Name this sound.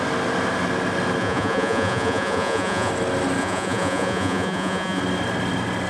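tractor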